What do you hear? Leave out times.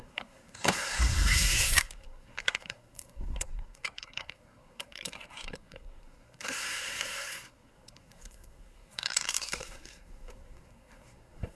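Cordless drill with a Phillips bit backing screws out of the top of a wet/dry vacuum's motor head in about eight short bursts, its whine rising and falling in pitch with each trigger pull.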